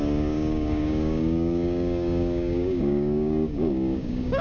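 Yamaha YZ450FX single-cylinder four-stroke engine pulling under steady throttle, its note slowly rising. It dips briefly and recovers twice, about three and four seconds in, then drops as the throttle eases near the end.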